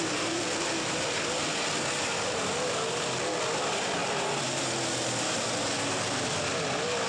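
A pack of dirt late model race cars, their V8 engines running hard on the track, making a loud, steady drone whose pitch wavers up and down as the cars circle.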